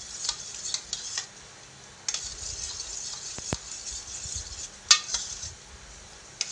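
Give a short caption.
Steel spoon stirring thick curd and cream in a stainless steel bowl, scraping along the sides with light clicks.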